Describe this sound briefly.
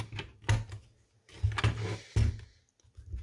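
Airsoft M4 rifle with 3D-printed plastic furniture being handled and set down on a wooden table.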